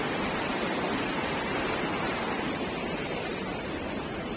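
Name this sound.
rushing water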